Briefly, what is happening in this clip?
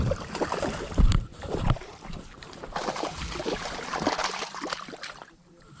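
Irregular splashing and scuffling as a small tigerfish is brought to the bank and landed on light tackle.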